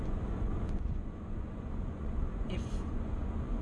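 Steady road and engine noise inside a moving car's cabin, a low rumble, with a brief hiss about three seconds in.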